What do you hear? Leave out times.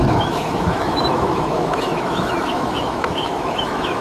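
Small birds chirping all through, over a steady low background hiss, with a few sharp clicks.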